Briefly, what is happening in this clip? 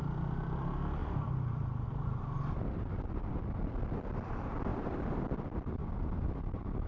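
A vehicle under way, its engine and road noise running steadily.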